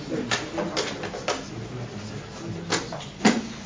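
Lecture-hall noise from a class settling down: scattered short knocks and clicks over a faint murmur of voices, the loudest knock about three and a half seconds in.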